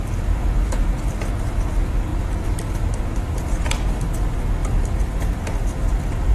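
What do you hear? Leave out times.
Typing on a computer keyboard: irregular, quick key clicks over a low steady rumble.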